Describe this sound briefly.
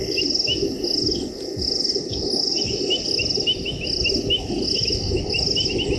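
Night chorus of crickets and other insects: a steady, evenly pulsing high chirring, with stretches of rapid trilling just below it that start and stop.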